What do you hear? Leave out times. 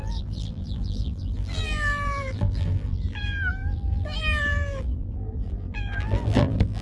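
Several cats meowing over and over.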